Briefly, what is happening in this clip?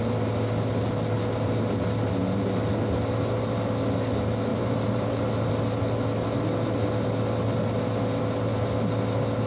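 Steady mechanical hum with a constant high hiss over it, unchanging throughout.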